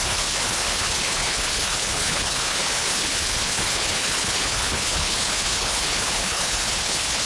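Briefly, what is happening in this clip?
Waterfall: water pouring over a stone ledge and splashing onto the rocks below, a steady even rush with a lot of hiss in it.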